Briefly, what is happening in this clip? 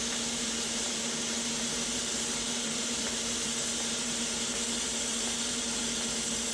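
TIG welding arc on stainless steel making a steady hiss.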